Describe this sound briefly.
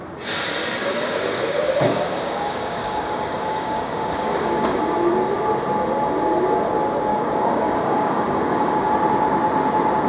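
ČD class 460 electric multiple unit approaching along the platform.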